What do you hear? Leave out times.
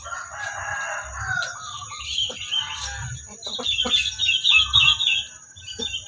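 Chickens calling.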